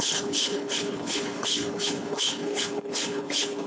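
A cat chewing and tugging at the leaves of a potted plant: a crisp crunch or rustle about three times a second, with a steady low hum underneath.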